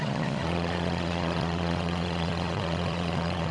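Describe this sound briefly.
Farmall H tractor's four-cylinder gasoline engine running steadily, heard up close from the seat.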